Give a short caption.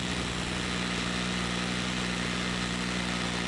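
Cordless Makita SDS hammer drill with a 14 mm bit boring into asphalt tarmac, running steadily.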